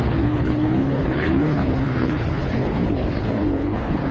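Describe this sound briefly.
Enduro racing motorcycle engine heard close up from the bike's onboard camera, its pitch rising and falling again and again as the rider works the throttle at race pace.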